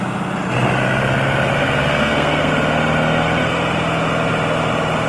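Sonalika DI 750 tractor's four-cylinder diesel engine running steadily, growing louder about a second in as it pulls a loaded trolley through the field. The owner's complaint is that it bogs down, won't pick up revs and lacks power.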